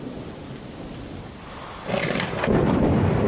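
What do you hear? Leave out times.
Thunderstorm: rain with a low rumble of distant thunder.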